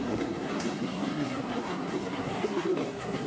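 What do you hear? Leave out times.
Freight train's tank cars and covered hopper cars rolling past close by: a steady rumble of steel wheels on the rails, with wheels clicking over rail joints.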